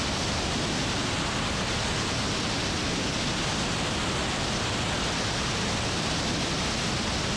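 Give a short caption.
Steady, loud rush of wind and airflow on a camera mounted under the wing of an Aeroprakt A22 light aircraft in flight, heaviest in the low end, with no distinct engine tone standing out.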